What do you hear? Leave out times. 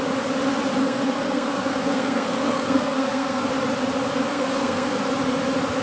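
A swarm of honeybees flying around their hive entrance, making a steady buzzing hum.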